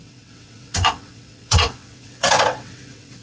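Keys pressed on a Commodore PET 4032's mechanical keyboard: three separate clacks under a second apart, the last a little longer, over a faint steady low hum.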